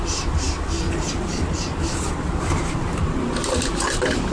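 A cardboard-and-plastic mouse retail box handled by hand: faint repeated rubbing and scraping strokes, then a few light knocks and clicks about three and a half seconds in.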